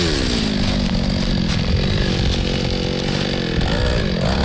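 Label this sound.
chainsaw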